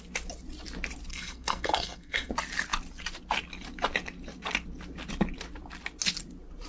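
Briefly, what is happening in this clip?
Close-miked chewing of crispy fried chicken nuggets.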